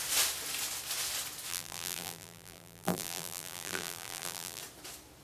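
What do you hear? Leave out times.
Plastic bag crinkling and rustling in short bursts as an RC radio transmitter is unwrapped.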